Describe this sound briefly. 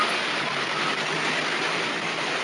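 Hunter River in flood rushing and churning past the levee: a steady, even rush of fast water.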